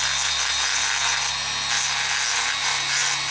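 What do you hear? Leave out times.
Handheld rotary tool grinding metal off a blade of a small turbine rotor to balance it, removing material from the heavy spot. A steady high whine from the tool, with rasping grinding that swells and fades as the bit bears on the blade.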